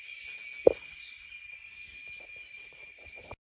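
Steady high-pitched insect trill with a single loud, short knock about half a second in; the sound cuts off suddenly near the end.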